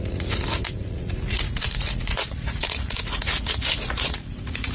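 A knife cutting a young sweet corn ear off the stalk: a quick run of crisp snaps, tearing and crackling of the green stalk and husk leaves, starting about half a second in.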